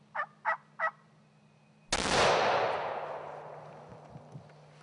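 Three quick turkey clucks, then about two seconds in a single shotgun blast that kills a gobbler, its report echoing and dying away through the woods over the next two to three seconds.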